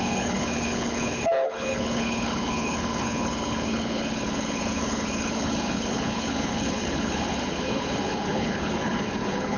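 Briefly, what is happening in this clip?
Comeng electric multiple unit train running past along the platform: steady rolling and traction-motor whine.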